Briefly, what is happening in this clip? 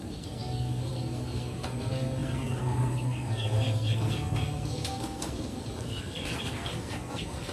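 A small caged bird fluttering and beating its wings against the wire mesh, with quick runs of short high chirps and sharp rattles of the wire, as a cat paws at the top of the cage. A low hum comes and goes underneath.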